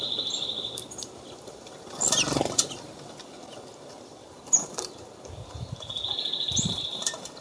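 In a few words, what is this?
songbird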